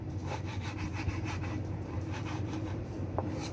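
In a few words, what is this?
knife chopping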